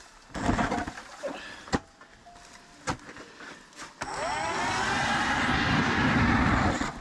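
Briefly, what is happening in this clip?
Battery-powered StrikeMaster Lithium ice auger drilling through the ice. It gives short bursts and knocks of the bit.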